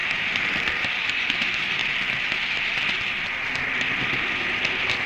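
Märklin model train running along its track, heard from a camera riding on it: a steady rattling hiss with faint scattered ticks.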